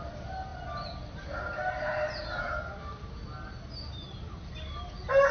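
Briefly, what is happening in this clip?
Roosters crowing.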